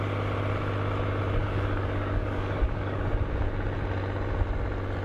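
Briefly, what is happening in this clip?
Large tractor diesel engines working under load.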